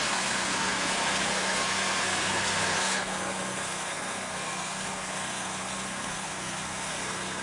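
Pontoon boat's motor running steadily at low speed under a broad hiss of wind and water. The hiss drops sharply about three and a half seconds in, while the motor's hum runs on.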